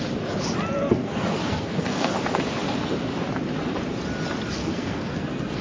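Steady wind noise on the microphone over water washing against a small boat's hull, with a faint short chirp about half a second in.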